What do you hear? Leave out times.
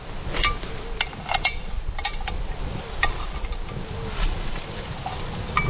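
Scattered clinks and knocks of camp cooking gear being handled, with a steady low rumble underneath.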